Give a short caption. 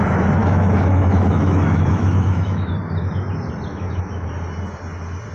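A vehicle passing by.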